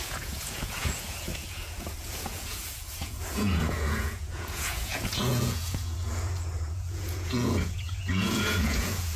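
A foaling mare groaning as she strains to push her foal out: several short, low groans, the loudest about three and a half seconds in and more near the end.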